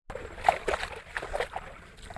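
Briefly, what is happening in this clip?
Footsteps crunching irregularly on wet gravel and mud, with the water-like squelch of a muddy riverbank.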